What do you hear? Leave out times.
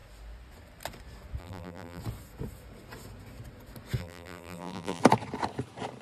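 Paper and plastic packaging handled by hand: printed paper and cellophane sleeves rustling and crinkling, with scattered soft taps as items are set into a cardboard box.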